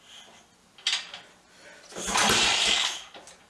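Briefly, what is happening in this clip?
BSA B44 single-cylinder four-stroke being kick-started without firing.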